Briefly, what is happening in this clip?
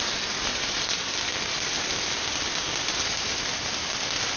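Pork shank chops frying in a hot, lightly oiled nonstick pan on medium-high heat.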